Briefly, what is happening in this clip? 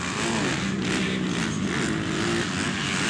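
Several motocross bikes racing, their engines revving up and dropping back over and over.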